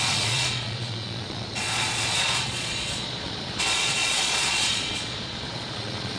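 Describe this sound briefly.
Table saw ripping a 7/8-inch OSB panel, a steady cutting noise that swells and eases in stretches as the board is fed.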